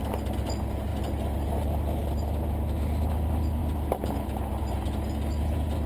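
Jeep Honcho pickup's engine running with a steady low drone as the truck climbs a steep, loose-rock trail, with body and gravel rattles and a single sharper knock about three and a half seconds in.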